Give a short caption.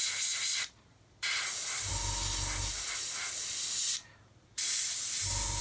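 Airbrush spraying paint.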